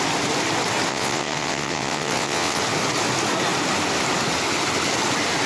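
Rocky stream rushing steadily over and between boulders, an even splashing hiss of flowing water.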